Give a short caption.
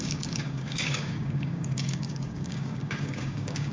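Snap-off utility knife cutting through a bar of soap scored into a grid, with crunchy crackling as small soap cubes break away and scatter onto the surface.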